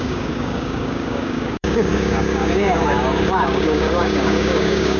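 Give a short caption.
An engine running steadily with a constant low hum, under indistinct talk from several people.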